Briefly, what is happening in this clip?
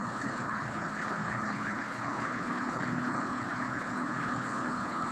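A motor vehicle's engine running steadily at close range, keeping the same pitch throughout.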